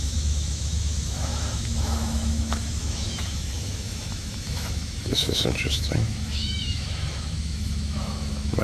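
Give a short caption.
Outdoor ambience with a steady low rumble on the microphone.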